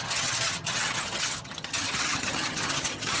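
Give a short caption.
Aluminium foil crinkling and crumpling as hands fold it over and press it around a smoked roast, with a couple of brief pauses.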